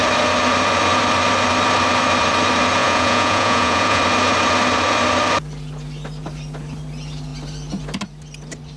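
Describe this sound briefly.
Metal lathe running steadily, turning a small steel pivot bolt.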